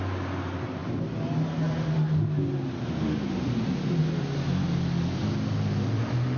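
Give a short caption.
Audi R8 V10's 5.2-litre V10 with an Akrapovic exhaust, running loud at low revs as the car drives slowly.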